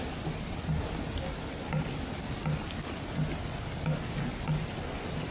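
Silicone whisk stirring thick chocolate madeleine batter in a glass bowl, faint, with soft taps of the whisk against the bowl about three times every two seconds.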